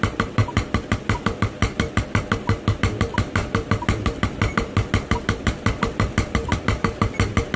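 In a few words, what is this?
practice pad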